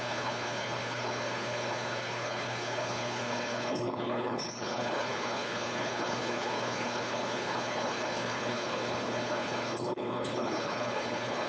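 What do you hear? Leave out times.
Jet JMD18 mill-drill running and drilling holes through quarter-inch steel plate: a steady motor hum with cutting noise on top that comes in suddenly and has a few brief breaks.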